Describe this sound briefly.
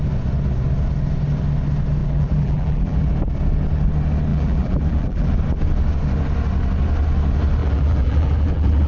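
A truck's diesel engine droning steadily, heard from inside the cab while driving at road speed, with road noise.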